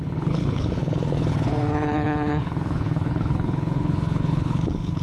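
Motorcycle engine running steadily while riding at an easy pace. A steady pitched tone sounds for about a second, one and a half seconds in.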